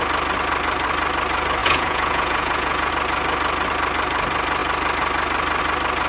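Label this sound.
tractor engine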